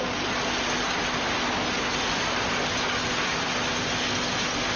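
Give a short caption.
Scrap metal shredding line running: a steady machine hum with one constant low tone, under a continuous dense clatter of shredded metal pieces moving on the conveyor.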